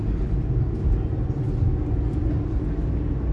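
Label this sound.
kitten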